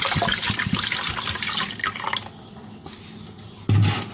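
Water poured from a plastic bottle splashing into a plastic basin of raw chicken pieces as a hand rubs and swishes them in the water. The pouring stops about two and a half seconds in, leaving faint sloshing, and a single thump comes near the end.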